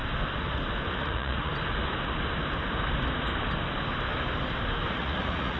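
Waterfall cascading over a sloping rock slab close by: a steady, dense rush of falling water.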